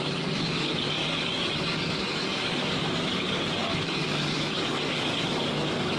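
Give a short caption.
Concrete Genie walk-behind floor grinder running steadily, its counter-rotating tooling heads grinding glue and mastic off a concrete floor. A constant low drone with a hiss above it.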